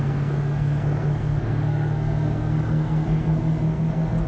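Supercharged Chevrolet V8 cruising at a steady speed, a low, even engine and exhaust drone heard from inside the car's cabin.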